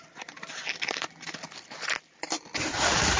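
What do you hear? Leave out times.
Corrugated cardboard wrapping and shredded paper packing filler rustling and crinkling as hands dig into a box and pull the cardboard away from the plants. There are faint, scattered rustles and scrapes.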